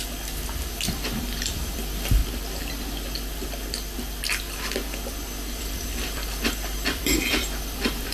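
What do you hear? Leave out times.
A person chewing a mouthful of soft cooked rice close to the microphone, with small wet mouth clicks.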